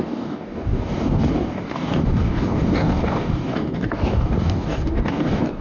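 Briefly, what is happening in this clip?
Skis running through deep powder snow, a rushing hiss that swells and fades unevenly, with wind buffeting the microphone.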